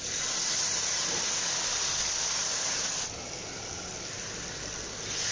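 Marinated chicken breast sizzling as it hits hot oil in a seasoned cast-iron skillet, a loud, steady hiss that starts the instant the meat goes in. It eases slightly a little past halfway, then flares up again near the end.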